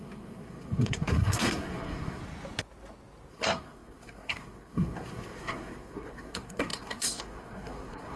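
A high-lift farm jack being worked by hand under a 4x4's front bumper, its ratchet pins clacking against the steel bar as the handle is pumped: a burst of clanks about half a second in, then single sharp metallic clicks every half second to a second.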